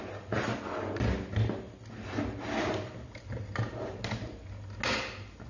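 Handling noises on a workbench: a string of light knocks and rustles, with one sharper click about five seconds in, over a steady low hum.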